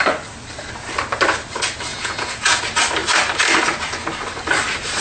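Paper envelope being torn open and handled: a series of short, irregular ripping and rustling sounds, loudest around the middle.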